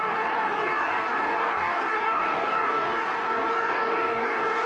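Bark shredder with rows of steel cutter discs, driven by a 15 hp electric motor through a reduction gearbox and roller chain, running steadily with a constant whine over a dense mechanical hum.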